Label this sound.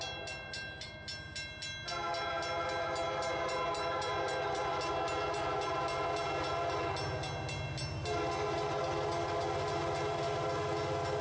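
train horn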